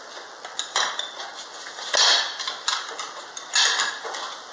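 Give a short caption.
Pieces of cut stained glass clinking and tapping against each other as they are lifted out of and set back into the panel: a scattering of sharp clicks.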